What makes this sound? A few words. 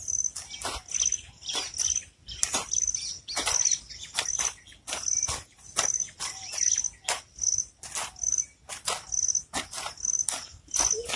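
insect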